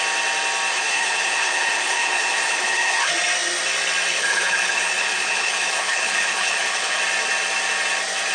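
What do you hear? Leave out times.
12-volt electric oil extractor pump switched on, starting abruptly and running with a steady, high-pitched motor whine while it primes, drawing oil up its suction tube.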